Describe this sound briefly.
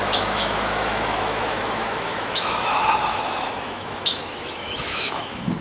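Small birds chirping a few short times over the steady noise of a roadside.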